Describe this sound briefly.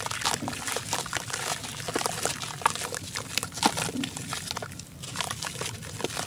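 Hands squeezing and crumbling wet sand-cement lumps in a plastic basin of water: continuous sloshing and squelching, thick with small crackles, as handfuls break apart and drop back into the water.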